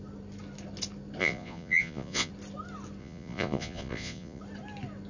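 Sharp clicks and clinks of crab being picked apart by hand over a metal bowl: shell cracking and pieces knocking against the bowl. The two loudest come about one and one and a half seconds in, each with a short ring.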